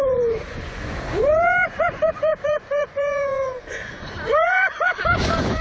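Riders on a SlingShot reverse-bungee ride yelling long warbling 'whoa-oh-oh-oh' cries that rise, shake rapidly and fall away, over and over. Between the cries, gusts of wind rush over the microphone as the seat swings through the air.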